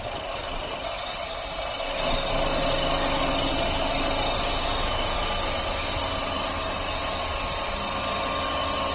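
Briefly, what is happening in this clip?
Macaroni-making machinery running steadily: the pasta extruder's cutter and the shaking perforated sieve tray give a continuous mechanical hum with steady tones.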